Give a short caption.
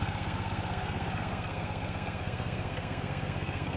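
A 12 hp two-wheel power tiller's single-cylinder diesel engine chugging steadily under load as it drags a leveling ladder through flooded paddy mud.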